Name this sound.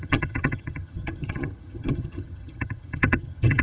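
fishing reel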